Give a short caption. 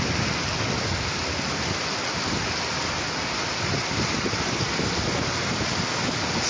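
Torrential rain pouring down steadily, with gusts of wind buffeting the microphone.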